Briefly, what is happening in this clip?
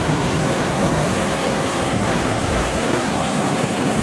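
Sea surf breaking and washing over rocks.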